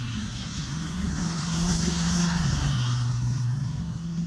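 A road vehicle passing by: engine and tyre noise swells, is loudest two to three seconds in, then fades, over a steady low hum.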